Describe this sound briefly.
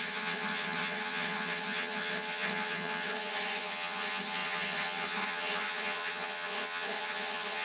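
Oscillating multi-tool with a long plunge-cut saw blade running steadily while cutting into a wooden slab: a constant buzzing hum over a rasping hiss.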